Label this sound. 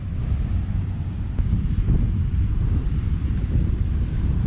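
wind and surf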